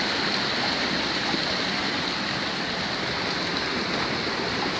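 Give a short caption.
Heavy rain falling, with muddy rainwater runoff rushing down an unpaved lane. The sound is a steady, even rush of water.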